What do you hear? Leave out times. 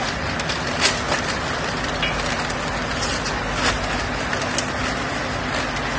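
Steady low hum of the baling machine running.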